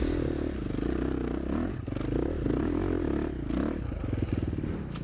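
KTM 350 SX-F single-cylinder four-stroke dirt bike engine heard on board while riding, its revs rising and falling, easing down to slow, distinct firing pulses about four seconds in. Knocks and clatter from the bike as it runs over rough ground.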